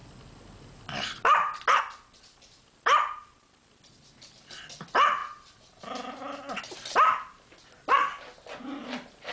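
A Pomeranian gives about six short, sharp, high yipping cries, each falling in pitch, with lower, drawn-out grumbling warbles in between near the middle and end. The owner likens these to cat and seagull sounds.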